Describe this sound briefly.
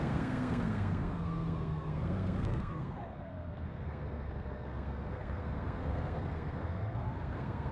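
Electric motor and propeller of an E-flite Pitts RC biplane, heard from the onboard camera with wind rushing over the microphone.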